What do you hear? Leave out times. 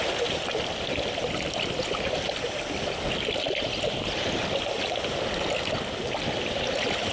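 Small waves lapping and splashing against shoreline rocks: a faint, irregular wash of little splashes.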